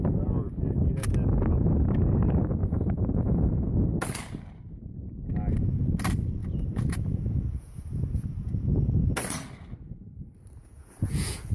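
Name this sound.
gunshot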